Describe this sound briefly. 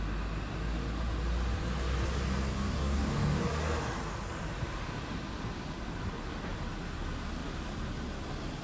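City street traffic.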